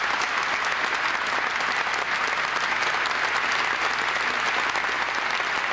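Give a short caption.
A large crowd applauding steadily, with many hands clapping at once.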